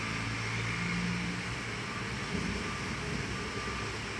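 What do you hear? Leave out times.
A 40-ton lorry's reversing alarm beeping over and over at one steady pitch, over a constant hiss of wet traffic.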